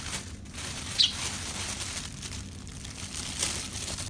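A fledgling Eurasian tree sparrow gives one short, high chirp about a second in, over a steady rustling hiss.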